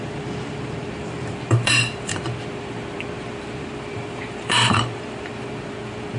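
Kitchen knife slicing through bitter gourd (ampalaya) and striking the cutting board: two sharp chops about three seconds apart, each a quick double knock.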